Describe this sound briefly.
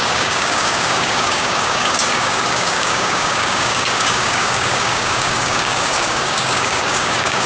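Steady heavy rain falling on trees and grass.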